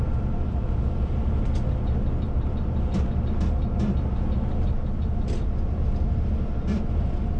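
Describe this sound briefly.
Volvo B9R coach's diesel engine running steadily at cruising speed, heard from inside the driver's cab with road noise. Scattered short clicks and rattles sound throughout.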